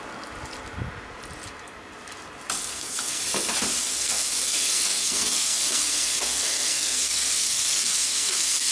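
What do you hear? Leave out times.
Minced chicken frying in a hot nonstick frying pan.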